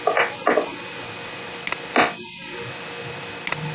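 Computer mouse clicks: about five short, sharp clicks at uneven spacing, heard faintly.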